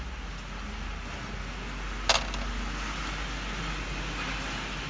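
Steady low rumble of background noise, with one sharp click a little over two seconds in.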